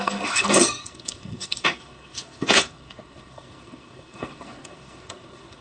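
Workshop handling noises: a rustling scrape that builds and stops suddenly about half a second in, then a small click and a louder sharp click, as a small tool or part is handled.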